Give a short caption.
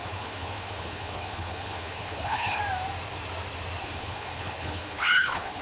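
A toddler meowing in imitation of a cat.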